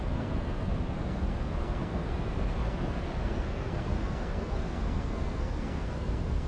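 Steady rushing of a large waterfall, an even, unbroken noise.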